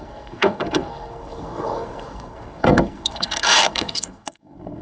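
Two light clicks, then the light aluminium hood of a 1951 Allard K-2 shutting with a loud thump about three seconds in, followed by a brief rattle.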